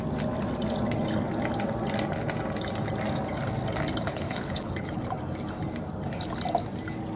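Dark liquid running into a glass mason jar, splashing and trickling as the jar fills.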